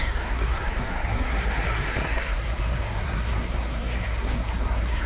Tamsui District, New Taipei City - Take a walk
Walking along the track beside the MRT, Take a walk, Bicycle voice, MRT trains
Please turn up the volume a little. Binaural recordings, Sony PCM D100+ Soundman OKM II
New Taipei City, Taiwan, 5 April 2014, 18:31